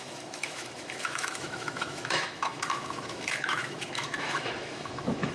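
Two eggs being cracked into a cast iron skillet of squash, then a wooden spoon knocking against the pan: a scatter of sharp taps and clicks, the loudest about two seconds in.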